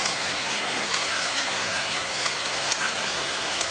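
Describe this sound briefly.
Model railway trains running on the layout: the steady rattle of small wheels over the rails and rail joints, mixed with the whirr of the locomotives' electric motors.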